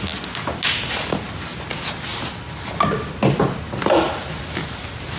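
Scattered knocks and clicks, about half a dozen spread unevenly: footsteps on a wooden floor and an electrical cable being handled.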